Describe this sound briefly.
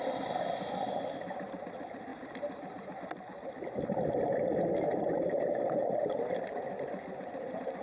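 Scuba diver breathing through a regulator underwater: a short high hiss on each inhale.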